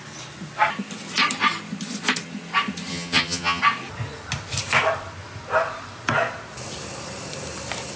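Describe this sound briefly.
Kitchen knife slicing a cucumber on a wooden cutting board: a run of crisp, irregular knocks as each slice is cut through onto the board.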